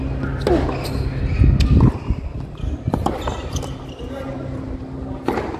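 Tennis rally on a hard court: a series of sharp pops from the ball being struck by strings and bouncing on the court, spaced about a second or more apart, the last and loudest near the end.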